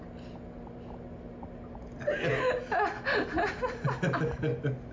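A man laughing, starting about two seconds in after a quiet stretch, with a sudden louder burst near the end.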